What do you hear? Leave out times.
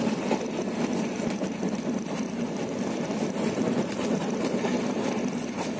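Steady rumble of a passenger train running along the track, heard from inside the carriage, with a few faint clicks of the wheels on the rails.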